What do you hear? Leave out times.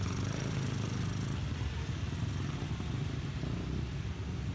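Small motorcycle engines and a car engine running and pulling away as waiting road traffic moves off over a railway level crossing.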